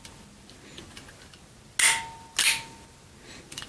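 Taso BE-90 paintball marker's double-action trigger mechanism dry-fired with no CO2: a trigger pull ends in two sharp metallic clicks about two-thirds of a second apart, the first a snap with a brief ring as the hammer is released. A few faint ticks of the parts moving follow near the end.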